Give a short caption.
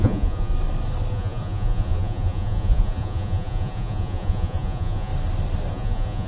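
Steady low rumble of a motor vehicle.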